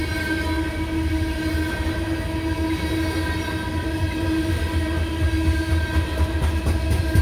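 Loaded coal hopper cars rolling past a grade crossing: a steady low rumble of steel wheels on rail with a sustained ringing tone over it. Sharp clicks of wheels over rail joints pick up about six and a half seconds in.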